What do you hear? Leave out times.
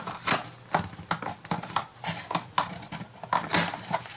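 Thin wooden kit pieces for a small dresser being slotted and pressed together by hand: irregular clicks, taps and clatter.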